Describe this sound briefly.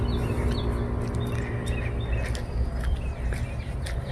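Outdoor ambience: birds chirping in short, quick downward notes, over a low rumble of wind on the microphone, with scattered light clicks.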